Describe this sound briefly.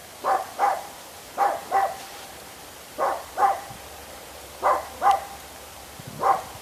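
A dog barking.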